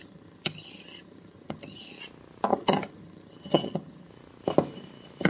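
A Condor Bushlore's steel blade drawn across a Soft Arkansas whetstone in light, soft rasping strokes. From about halfway through come sharp knocks in pairs, roughly one pair a second, as the knife and stone are handled on the wooden bench.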